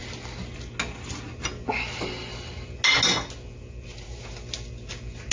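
Socket ratchet wrench clicking in short strokes on a change-gear nut of a lathe gear train, then two loud metal-on-metal clanks, about three and five and a half seconds in.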